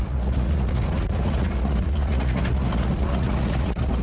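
Vehicle driving over a rough dirt road: a loud, steady rumble with constant jolts and rattles, and wind buffeting the microphone.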